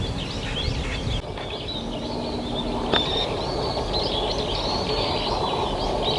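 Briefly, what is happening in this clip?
Many small birds chirping throughout.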